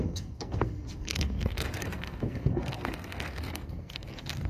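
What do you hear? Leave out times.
Footsteps on a suspended walkway's metal grating deck, with irregular light clicks and rattles.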